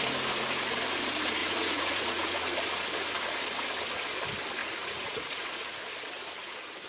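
Small cascade of water trickling and splashing over rocks, a steady rush that gradually fades toward the end.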